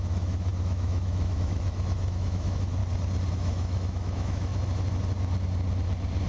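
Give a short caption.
Freight train led by GE AC4400CW diesel locomotives pulling out under power, a loud, steady low engine drone with the rumble of the train rolling by.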